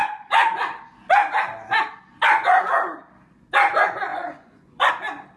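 A puppy barking repeatedly, about nine high, sharp barks, mostly in quick pairs.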